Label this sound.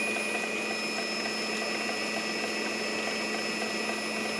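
stand mixer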